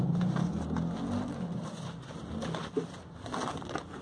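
Thin plastic wrapping bag crinkling and rustling as hands pull a product out of it, a dense run of crackles that is loudest in the first couple of seconds and tails off.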